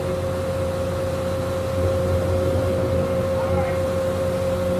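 Excavator's diesel engine running steadily as it lowers a septic tank slung on chains from its bucket, with a constant steady whine over the engine.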